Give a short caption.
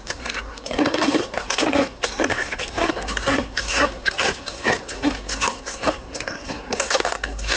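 Hard ice being bitten and chewed: a dense run of sharp cracking crunches that comes in bursts as the teeth break the slab into fragments.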